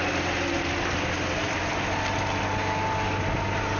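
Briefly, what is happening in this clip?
Lada Niva's engine running under load as the car drives over a muddy track, with a steady rush of tyre and wind noise.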